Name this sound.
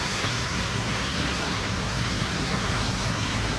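ambient noise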